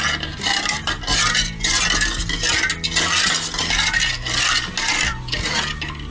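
Metal spoon stirring a thin spice-and-water mix in an aluminium karai, scraping against the pan in repeated strokes about two a second, with a sharp knock of spoon on pan at the start.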